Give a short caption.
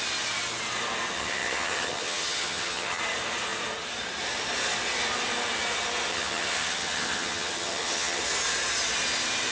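Ridgid portable jobsite table saw running steadily while ripping a 2x10 board along its length, the blade cutting through the wood to trim off the board's rounded factory edge.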